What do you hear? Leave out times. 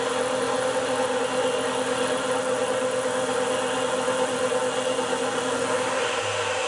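Converted PM25MV CNC mill's spindle running steadily while an end mill cuts aluminium: a steady whine with a hiss of cutting over it.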